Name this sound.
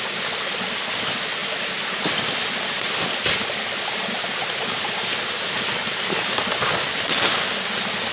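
undergrowth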